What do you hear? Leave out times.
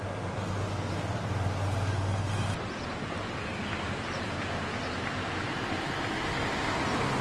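Outdoor car-park background noise of motor vehicles running and moving about.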